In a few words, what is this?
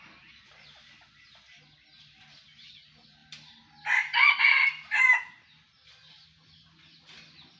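rooster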